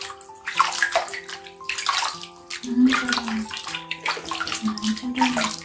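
Water splashing and sloshing in a bathroom sink as hands scoop and pour water over a small wet puppy, in a series of separate splashes.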